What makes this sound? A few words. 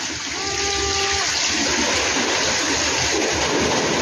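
ambient noise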